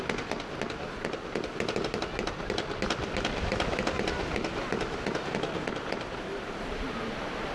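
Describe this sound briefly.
Fireworks display.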